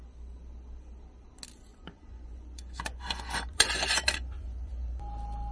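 Metal tools clicking and clattering against a stainless steel tray as long steel tweezers are set down in it, a quick run of sharp rattles about three to four seconds in. About five seconds in, a steady humming tone starts and holds, as if a small machine has been switched on.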